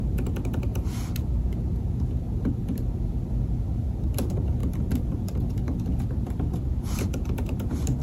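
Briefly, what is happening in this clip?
Typing on a keyboard: irregular runs of quick key clicks with short pauses between them, over a steady low room hum.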